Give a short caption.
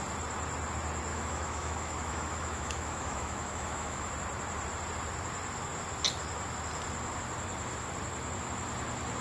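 Steady high-pitched insect trill over a low hum and faint hiss.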